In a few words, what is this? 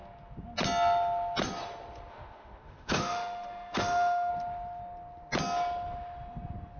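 revolver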